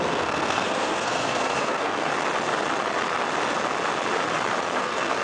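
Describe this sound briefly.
Weedhopper ultralight's two-stroke engine and propeller running steadily in flight, under heavy wind rush in the open cockpit.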